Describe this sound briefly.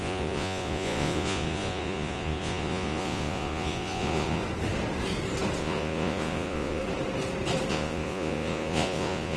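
Inside an R188 subway car running through the tunnel: a steady rumble of wheels on rail with a constant whine from the running gear and an occasional sharp click.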